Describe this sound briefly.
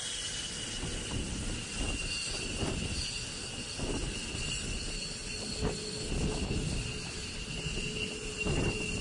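F-15C Eagle jet engines running on the ground: a steady high turbine whine with hiss over a low rumble.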